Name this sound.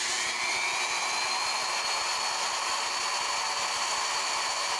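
bead roller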